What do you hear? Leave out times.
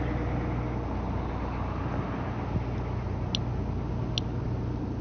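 Inspector+ Geiger counter clicking sparsely for single detected counts at normal background radiation.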